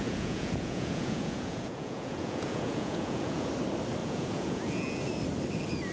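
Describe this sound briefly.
Pacific Ocean surf breaking and washing up the beach in a steady rush, with wind buffeting the microphone.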